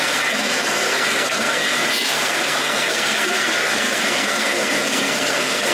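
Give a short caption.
Steady bubbling and splashing of aquarium aeration: air-stone bubble columns and an air-lift filter running in a goldfish tank.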